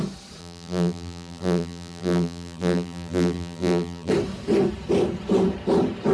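Steam locomotive pulling away from a standstill: exhaust chuffs, slow at first and quickening steadily to two or three a second, over a steady hiss of steam.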